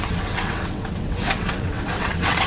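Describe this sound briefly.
Black fabric tool pouch being handled and turned over in the hands: faint rustling with a few light clicks.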